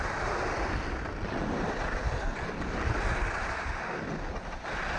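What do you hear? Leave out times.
Wind rushing over an action camera's microphone while skiing downhill, mixed with skis scraping over packed snow.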